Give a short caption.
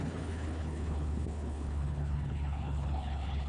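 Off-road 4x4 engine running steadily, growing gradually louder.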